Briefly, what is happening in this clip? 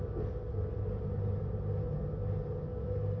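Electric rack-railway train running downhill, heard from the driver's cab: a steady low hum with a steady whine from the motors and gearing, and a few faint clicks along the way.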